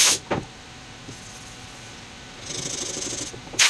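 Sandpaper and a sanding disc being handled: short papery rustles and scrapes, the loudest just after the start and just before the end, over the steady low hum of a shop fan.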